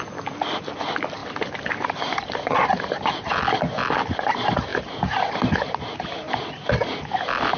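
A dog gnawing on a knobbed rubber chew toy: irregular sharp clicks and chomps, a few of them louder, along with the dog's breathing close to the microphone.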